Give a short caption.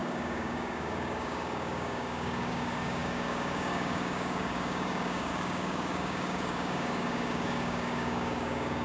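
A Richpeace 12-head flat embroidery machine running steadily through a test run, its needle heads stitching together.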